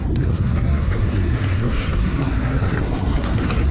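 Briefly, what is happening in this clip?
A kayak under way on calm water gives a steady low rumble throughout.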